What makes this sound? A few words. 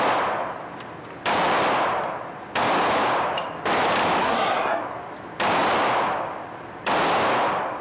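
pistol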